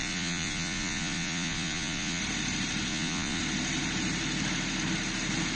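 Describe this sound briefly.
A steady, low, engine-like mechanical hum at an even level.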